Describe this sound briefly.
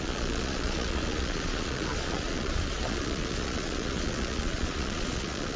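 Steady rushing noise spread evenly from low to high pitches, with no separate events.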